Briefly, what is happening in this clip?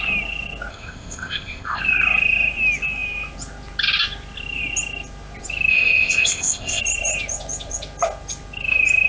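Wild birds calling in bush.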